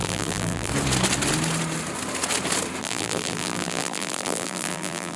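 Modified Suzuki Jimny's engine running at low revs as it crawls over rough, stony ground, with scattered clicks over the steady drone. The deep rumble under the drone drops away about three and a half seconds in.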